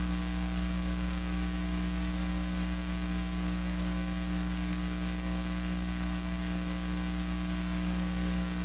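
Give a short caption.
Steady electrical mains hum with a layer of static hiss, unchanging throughout: the background noise of a silent archival film transfer, with no recorded aircraft sound.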